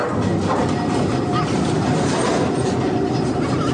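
Sheet-metal shearing machine running with a steady mechanical clatter and rumble, with several sharp metallic clanks as a large steel sheet is cut and handled in it.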